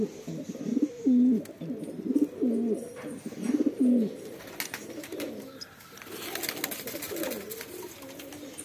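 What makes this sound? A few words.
pigeon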